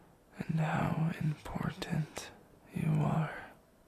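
Only speech: a man's soft, half-whispered voice in two short phrases, with a pause between them.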